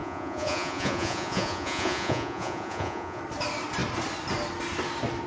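Vertical form-fill-seal bagging machine with piston pumps, running water into pillow pouches: a steady clatter of knocks and hiss over a constant hum, its cycle repeating about every three seconds, in step with 20 bags a minute.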